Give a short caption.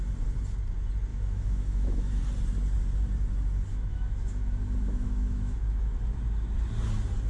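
Truck engine pulling hard as it picks up speed, heard from inside the cab over a steady low road rumble.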